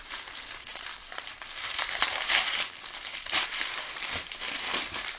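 Clear plastic bags crinkling and rustling as hands handle a bundle of small zip bags of diamond-painting drills, with irregular crackles that are loudest in the middle.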